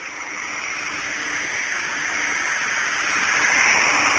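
ED-200 diesel generator, powered by a 12-cylinder tank engine, running under load with its radiator fan drawing air: a steady rushing noise heard at the enclosure's intake grille, very noisy, growing louder over about four seconds.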